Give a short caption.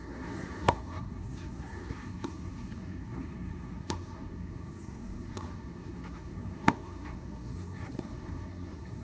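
Tennis rally: sharp pops of a racket striking the ball.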